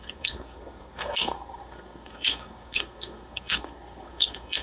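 Lip smacks and small wet mouth clicks, scattered and irregular, from a person tasting a sip of wine.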